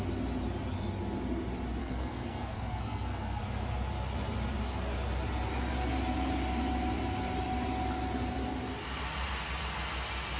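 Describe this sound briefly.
Motor yacht's inboard engines running under way, a loud steady low drone heard from inside the hull.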